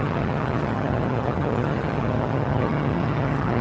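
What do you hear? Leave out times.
Steady street traffic noise: a constant rush with a low engine hum from vehicles at a city intersection.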